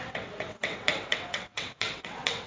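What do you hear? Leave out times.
A fork pricking quiche pastry pressed into small moulds.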